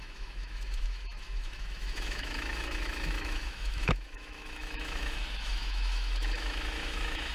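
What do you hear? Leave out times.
Go-kart engine running under way, heard from a camera mounted on the kart, its speed rising and falling with the throttle over a heavy low rumble.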